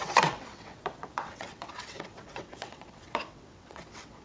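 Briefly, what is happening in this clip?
Scattered faint clicks, scrapes and rustles of a GoPro Max 360 camera and its plastic packaging being handled while it is worked loose from its holder.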